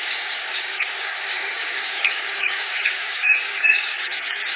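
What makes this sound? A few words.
reed warbler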